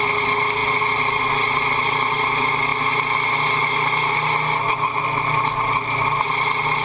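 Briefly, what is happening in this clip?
Motorcycle engine running at steady revs, with wind and road noise rushing past.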